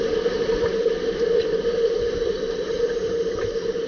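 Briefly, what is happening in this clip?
Underwater sound in a swimming pool during an underwater rugby game: a steady hum with a rushing, bubbly noise beneath it, broken by a handful of dull knocks.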